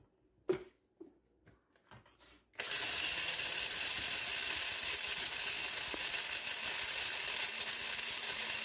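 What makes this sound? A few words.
coffee grinder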